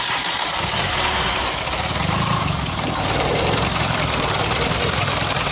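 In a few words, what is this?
car engine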